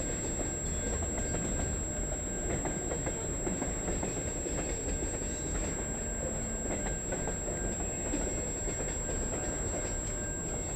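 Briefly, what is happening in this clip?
Long freight train of covered hoppers and tank cars rolling past at steady speed: a continuous rumble of wheels on rail, with a few sharp clanks from the cars.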